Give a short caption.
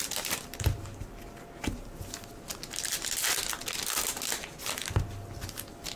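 Plastic trading card pack wrappers crinkling and tearing as packs are opened and handled, with three soft knocks on the table.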